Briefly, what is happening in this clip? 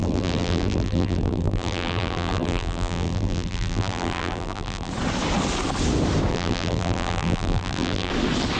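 Wind buffeting the microphone of a camera carried down a groomed slope, mixed with the scrape of snowboard edges over packed snow, swelling and easing with each turn.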